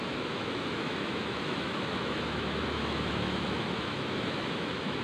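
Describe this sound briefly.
White water of the river below Maria Cristina Falls, with the falls behind it, rushing with a steady, even noise.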